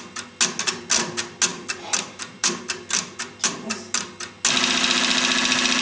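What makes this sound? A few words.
telephone exchange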